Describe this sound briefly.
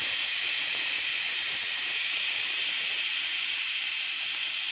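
Pressure cooker blowing its whistle: steam venting past the weight in a loud, steady hiss.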